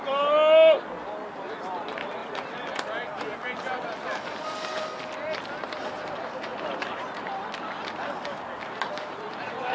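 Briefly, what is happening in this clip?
Indistinct calling and chatter from players and spectators.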